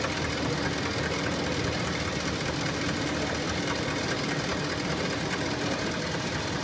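Four-row biscuit sandwiching machine running at production speed: a steady, rapid mechanical clatter from its conveyors and feed mechanisms.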